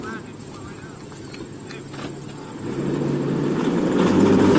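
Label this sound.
truck engine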